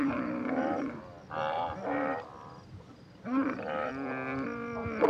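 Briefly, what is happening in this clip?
Alpacas humming: a series of long, wavering, pitched calls, several overlapping, with short gaps between them.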